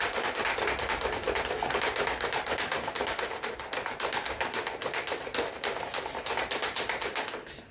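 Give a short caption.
Plastic shaker cup with a sieve insert, holding protein powder and a little water, shaken hard.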